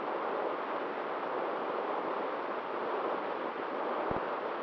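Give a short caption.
Steady rush of airflow and motor noise from a long-range FPV aircraft in flight, picked up by its onboard camera, with a faint steady whine underneath.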